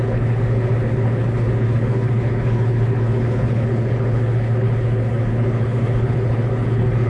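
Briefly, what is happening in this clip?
Diamond DA40 light aircraft's single piston engine and propeller droning steadily in the cockpit during the climb-out after takeoff: a constant low hum with hiss over it.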